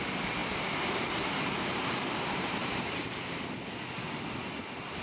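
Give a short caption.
Adelaide Metro 4000 class electric trains running through the station without stopping.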